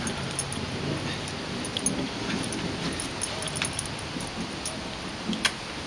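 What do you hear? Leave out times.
Metal tags on a dog's collar jingling in quick, irregular clinks as a wet dog is rubbed down with a towel, with the soft rustle of the towel underneath.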